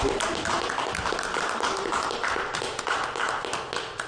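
A small group of people clapping: scattered, individually distinct claps from a handful of hands rather than a full applause, with voices underneath.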